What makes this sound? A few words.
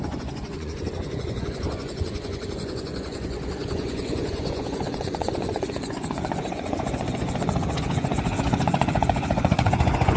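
helicopter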